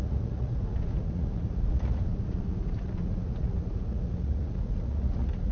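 Steady low drone of a moving vehicle's engine and road noise, heard from inside the cab while driving.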